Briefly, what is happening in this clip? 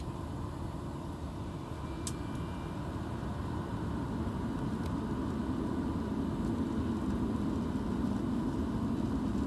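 Steady cabin noise of an aircraft in flight.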